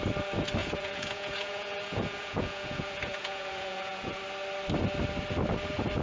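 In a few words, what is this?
bucket handling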